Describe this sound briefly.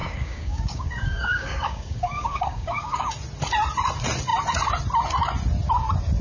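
Turkeys calling, many short quick calls overlapping one another, over a low rumble.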